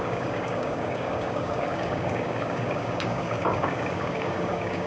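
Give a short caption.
Chicken curry bubbling steadily in a pot on the stove as tomato puree is added.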